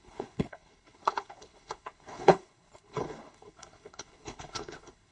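Small tools and objects clicking and clattering on a workbench as hands rummage through them in search of a straight edge, with one sharper knock about two and a half seconds in.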